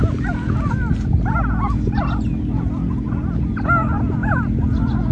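Newborn puppies squealing: a rapid run of short, high squeaks that bend up and down in pitch, over a steady low rumble.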